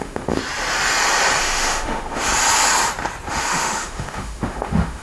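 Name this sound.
inflatable pillow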